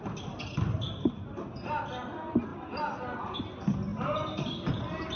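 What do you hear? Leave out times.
Basketball bouncing on a hardwood gym floor during live play, with sharp short knocks throughout over a steady murmur of crowd and player voices.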